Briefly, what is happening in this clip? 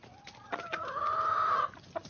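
Chickens clucking.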